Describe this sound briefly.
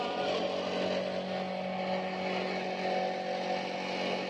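Forage chopper (mesin cacah) running steadily, its blades driven through a V-belt by a Shimizu water-pump electric motor: a constant hum with a steady whine above it, at an even speed.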